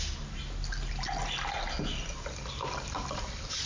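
Kombucha poured from a glass bottle into a tall drinking glass: liquid splashing and glugging in irregular gurgles as the glass fills, mostly from about a second in.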